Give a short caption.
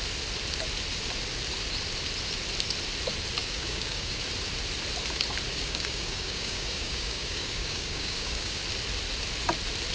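Steady light rain falling in woodland, an even hiss.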